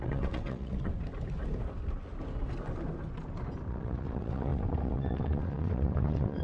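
Wind blowing steadily across an open beach, with a deep rumble beneath it, in a film sound mix.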